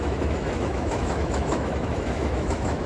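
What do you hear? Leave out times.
New York City subway train pulling out along an elevated steel track: a steady rumble with quick clicks of wheels over rail joints as the cars pass.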